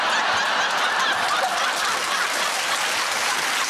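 Studio audience laughing and applauding together, a dense, steady sound with no voice standing out.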